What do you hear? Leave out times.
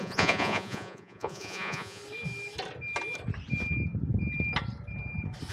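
Forklift at work unloading pallets.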